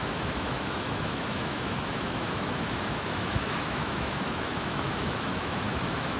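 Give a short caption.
A river in flood rushing past steadily, its high, muddy water churning.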